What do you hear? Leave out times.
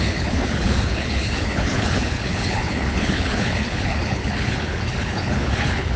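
Intermodal freight train's cars rolling steadily past: a continuous rumble of wheels on the rails with clickety-clack.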